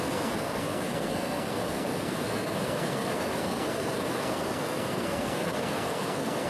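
Steady, even rush of ocean surf breaking and washing through shallow water.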